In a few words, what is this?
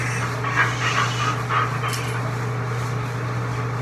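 dog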